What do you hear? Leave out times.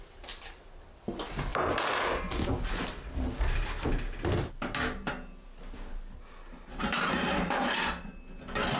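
Steel wood-burning stove being unpacked and handled: irregular metal clanks and knocks as its glass door is opened and parts inside are shifted, with longer stretches of rustling in between.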